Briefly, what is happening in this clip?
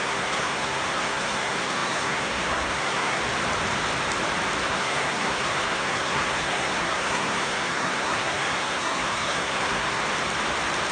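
Heavy rain falling steadily on leafy shrubs and a flooded paved yard: a dense, even hiss of drops hitting leaves and standing water, with no thunder.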